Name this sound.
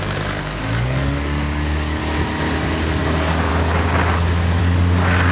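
outboard motor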